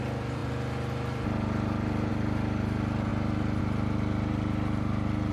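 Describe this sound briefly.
MTD ThorX OHV single-cylinder four-stroke engine on a garden tiller, running steadily.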